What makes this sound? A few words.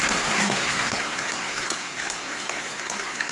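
audience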